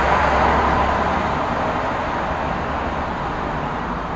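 City street traffic noise: a steady hiss of cars on the road, with a low engine hum in the first second or so, easing off gradually.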